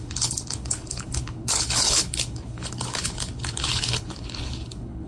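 A crinkly snack packet, likely of rice crackers, being crumpled and torn open by hand: a run of dense crackles with a louder rip about one and a half seconds in, dying down about four and a half seconds in.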